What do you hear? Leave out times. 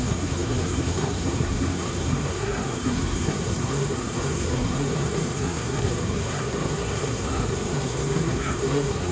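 Freshly built four-cylinder Honda engine idling steadily, just after starting.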